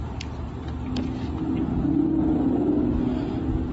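Low rumble of a passing motor vehicle, swelling about two seconds in and easing off near the end. A few faint clicks come from the air pistol being handled and set down on the wooden rail.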